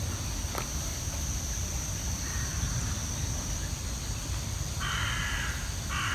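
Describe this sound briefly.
A crow cawing.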